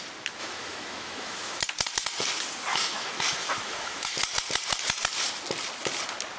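Paintball markers firing: quick bursts of sharp pops, several a second, starting about one and a half seconds in and going on in clusters.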